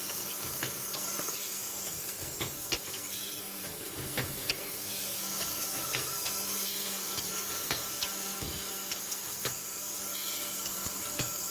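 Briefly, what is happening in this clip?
Semi-automatic pneumatic multi-drill press for wooden bee frame end bars running: a steady hiss of air and a hum from the drill motors, with frequent sharp clacks as the air cylinders cycle.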